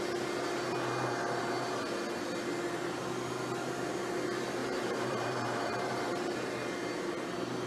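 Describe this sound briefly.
Hoover Dimension Supreme upright vacuum running on carpet, its Elite-style motor freshly rebuilt with new bearings: a steady motor hum and rush of air.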